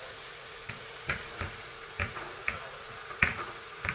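Irregular sharp clicks and knocks in a frying pan as chopped ridge gourd is tipped in and moved around the potatoes with a wooden spatula, over a faint steady hiss.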